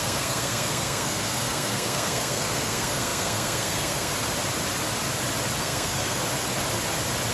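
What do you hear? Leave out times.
Steady, loud rush of falling water from a man-made waterfall pouring into a pond.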